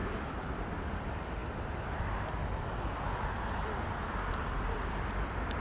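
Steady outdoor background noise with a low rumble and a hiss, and a few faint clicks.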